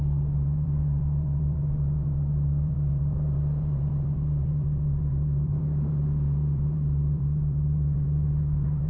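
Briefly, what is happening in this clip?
Mitsubishi Lancer Evolution VIII's turbocharged 4G63 inline-four droning steadily at cruise, heard from inside the cabin.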